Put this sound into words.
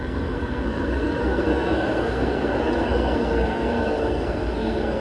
Soundscapes > Urban
Audio of tram passing by. Location is Tampere, Hervanta. Recorded in winter 2025. No snow, wet roads, not windy. Recorded with iPhone 13 mini, using in-built voice memo app.